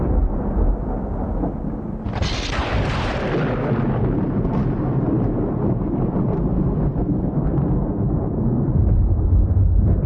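Thunder: a sharp crack about two seconds in, then a long low rolling rumble.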